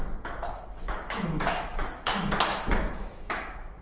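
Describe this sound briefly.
Table tennis rally.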